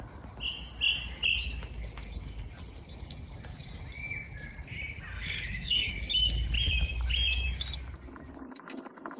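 A songbird singing short phrases of clear notes, over a low rumble on the microphone and faint ticks of footsteps on the path. All of it cuts off suddenly about eight and a half seconds in.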